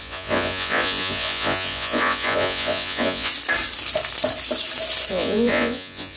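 Garlic cloves, whole black peppercorns and bay leaves sizzling in a little oil in a stainless steel pan as a wooden spatula stirs them, with repeated scrapes and knocks of the spatula against the pan. The sizzle picks up about half a second in.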